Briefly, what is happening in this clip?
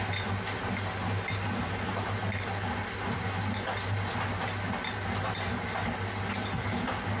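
Miele WS 5405 front-loading washing machine tumbling its wash.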